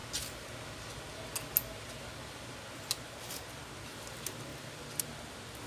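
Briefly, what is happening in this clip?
Irregular sharp clicks and light taps as a Realme C11 smartphone's display frame and parts are handled and pried with a plastic pry tool, over a steady low background hum.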